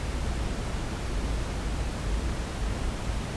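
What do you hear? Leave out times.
Steady hiss with a low hum underneath: the background noise of the voice-over microphone recording.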